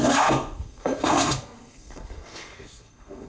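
Hand plane used as a scrub plane, taking heavy rasping cuts along a wooden board to knock down its high corners and remove twist. There are two strong strokes about a second apart, then fainter sound.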